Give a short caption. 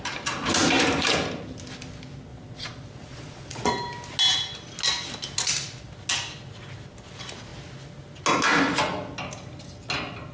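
Steel bracket pieces and a locking clamp being handled and fitted by hand.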